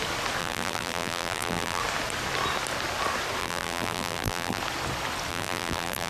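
Rain falling on water: a steady hiss with scattered sharp ticks of single drops.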